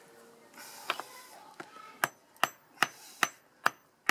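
Hammer blows on a red-hot steel bar laid on a steel block anvil, forging a bodkin arrowhead: a couple of lighter clinks as the bar is set down, then about two seconds in a steady run of ringing strikes, about two and a half a second.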